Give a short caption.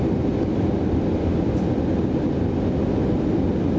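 Airbus A320neo cabin noise heard from a window seat over the wing: its Pratt & Whitney geared turbofan engines and the airflow make a steady low rush with a faint steady hum in it, unbroken throughout, during the descent to land.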